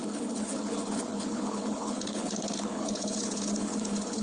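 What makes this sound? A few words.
sandpaper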